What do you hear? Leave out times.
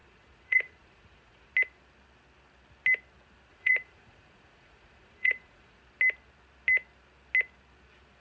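Midland WR-300 weather radio giving a short high key-press beep at each button press, about a dozen beeps at uneven intervals as its menu is stepped through.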